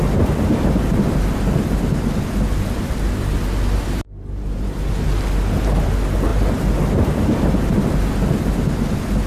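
Steady heavy rain over a continuous low rumble. About four seconds in, the sound cuts out sharply for an instant and swells back in, where the ambience loop restarts.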